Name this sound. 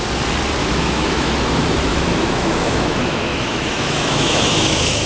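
go-kart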